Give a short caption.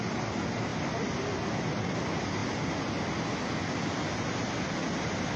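Flooded river in spate, a steady rush of fast, muddy floodwater.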